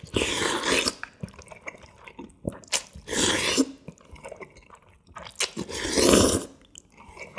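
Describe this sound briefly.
Close-up eating sounds of a person slurping black-bean-sauce noodles (jjajangmyeon).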